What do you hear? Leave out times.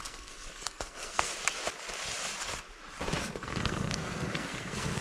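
Rustling and swishing of nylon fabric with small scattered clicks as a person handles gear and climbs into a nylon down sleeping bag.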